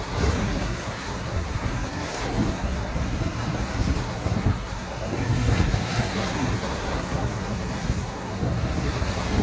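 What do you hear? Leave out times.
Whitewater rapids rushing loudly and steadily around a tandem inflatable kayak, with waves splashing over the bow as it runs through them.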